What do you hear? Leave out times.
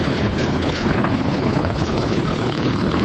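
Hero XPulse 200 4V single-cylinder motorcycle riding along the road: steady engine running under a heavy rush of wind on the microphone.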